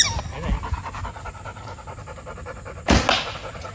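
A bow shot about three seconds in: a sharp crack from the released bowstring, followed a fraction of a second later by a second, fainter crack.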